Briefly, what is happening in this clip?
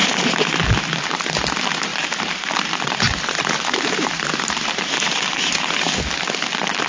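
Steady rain pattering on a wet wooden deck, with many fine drop ticks.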